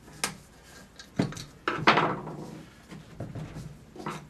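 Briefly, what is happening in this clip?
Sharp metal clicks and clinks of a hand tool and bolts on the drive motor of an oil gun burner as it is unbolted and worked loose.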